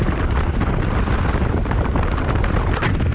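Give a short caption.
Loud, steady wind noise buffeting the microphone of a rider on a BMW C-Evolution electric scooter as it gathers speed to highway pace; there is no engine note, only the rush of air and road.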